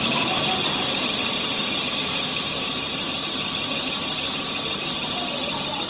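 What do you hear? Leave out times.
Metal lathe cutting an engine cylinder sleeve.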